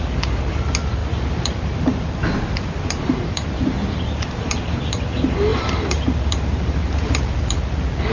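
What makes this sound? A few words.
brake lever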